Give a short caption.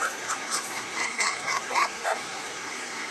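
Soft-coated wheaten terrier puppies whimpering.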